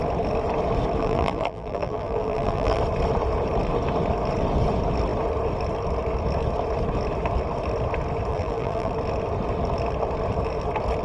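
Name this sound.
bicycle riding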